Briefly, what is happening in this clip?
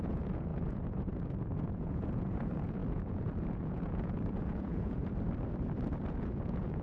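Steady low rumble of a Peugeot car on the move, engine and tyre noise mixed with wind buffeting the microphone.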